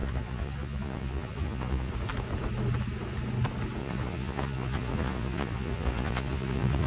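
Yamaha 250 SHO four-stroke V6 outboard running at speed, a steady hum under heavy wind on the microphone and rushing water from the wake. The sound cuts off abruptly near the end.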